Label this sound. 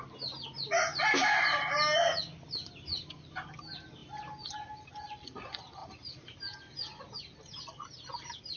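rooster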